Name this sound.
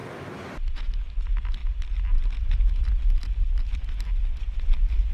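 wind noise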